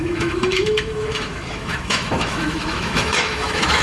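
A child's kick scooter rolling on a concrete driveway, its small wheels rattling, with two sharp clacks about two and three and a half seconds in.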